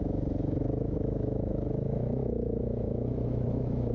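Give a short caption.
KTM 690 Enduro R's single-cylinder four-stroke engine, breathing through a Wings exhaust with a large dB killer, running continuously and revving up and down as the bike is ridden along a trail.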